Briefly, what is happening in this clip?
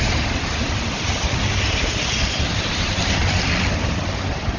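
Wet street ambience: tyres hissing on wet asphalt as a car passes.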